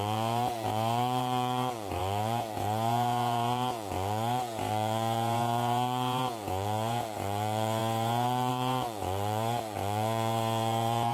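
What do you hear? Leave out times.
Stihl MS 070 two-stroke chainsaw ripping a log lengthwise, running at high revs.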